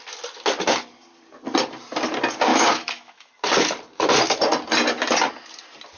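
Metal hand tools clinking and rattling together in a few bursts, the two longest around the middle.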